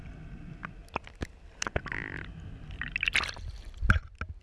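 Sea water splashing and gurgling close to the microphone, with scattered sharp clicks and knocks over a steady low rumble. A louder splashy stretch comes about three seconds in.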